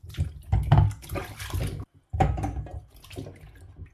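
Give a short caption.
Water splashing and sloshing as beetroots are scrubbed by hand in a plastic colander of water, in irregular surges.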